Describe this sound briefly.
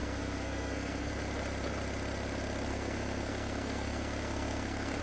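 Kawasaki W650 air-cooled parallel-twin motorcycle engine running steadily while riding.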